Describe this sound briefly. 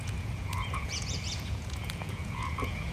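Frogs calling in a chorus.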